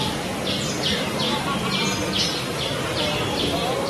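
Outdoor ambience dominated by a train of short, high-pitched chirps repeating about three times a second over a low background hum.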